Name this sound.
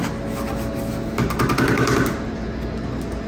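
pen tapping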